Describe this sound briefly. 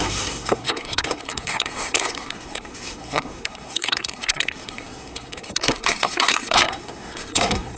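Wooden-framed glass magic lantern slides being handled and shifted against one another: irregular clicks, taps and clatter of wood and glass, coming in clusters.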